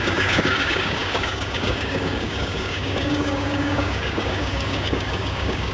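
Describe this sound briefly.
A train running along the rails: a steady, even noise with a low hum underneath.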